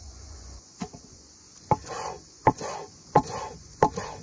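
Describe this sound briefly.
A knife chopping fresh herbs on a wooden cutting board.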